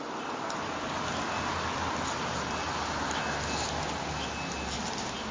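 Street background noise: a steady traffic hiss with a low hum underneath and a few faint ticks.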